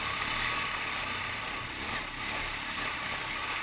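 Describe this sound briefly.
ATV engine running under way over a rocky dirt trail, with the machine clattering over the rough ground.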